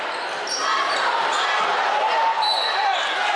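Gym crowd noise during a basketball game: many voices calling and shouting over the dribble of a basketball on a hardwood floor, with short high squeaks about half a second in and near the end.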